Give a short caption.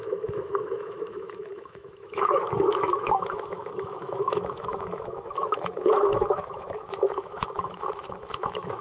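Underwater sound picked up by a submerged camera over a coral reef: a steady, muffled drone with many small clicks and crackles.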